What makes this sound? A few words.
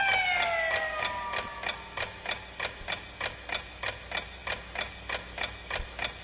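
clock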